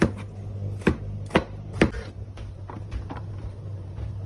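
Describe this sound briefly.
Cleaver chopping a peeled luffa gourd into rounds on a plastic cutting board.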